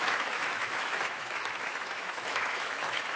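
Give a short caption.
Crowd applauding steadily: a dense wash of clapping.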